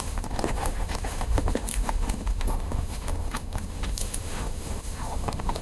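Close-miked eating sounds: soft cream cake taken off a metal spoon and chewed, heard as irregular small mouth clicks and chewing.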